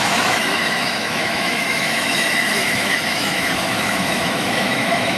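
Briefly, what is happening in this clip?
LNER Class A4 Pacific steam locomotive No. 60007 and its coaches rolling slowly past: a steady rumble of wheels on rail.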